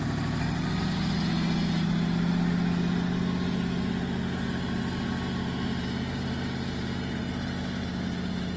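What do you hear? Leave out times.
Engine of a 1985 Chevrolet C70 bulk feed truck driving slowly across grass. Its pitch rises as the truck gets under way and holds for a while.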